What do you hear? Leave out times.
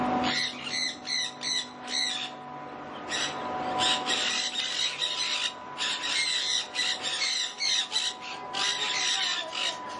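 Sun conures squawking.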